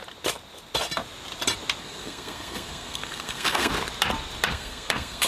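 Irregular sharp knocks and clinks of hard objects striking one another, several a second at times, over a low steady background.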